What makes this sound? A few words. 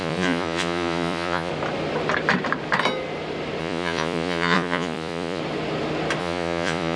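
cargo strap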